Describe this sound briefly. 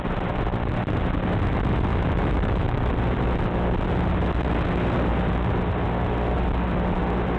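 Small FPV racing quadcopter's brushless motors and propellers buzzing loudly, recorded on board, their pitch swinging up and down in places as the throttle changes.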